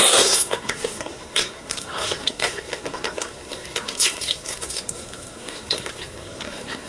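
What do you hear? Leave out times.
A person chewing fish close to the microphone: irregular wet mouth clicks and smacks with occasional crunches.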